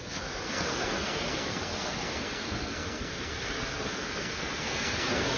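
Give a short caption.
Sea waves breaking on the shore.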